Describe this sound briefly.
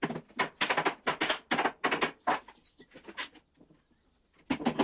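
Rubber mallet knocking the glued joints of a wooden stool frame together: clusters of sharp blows.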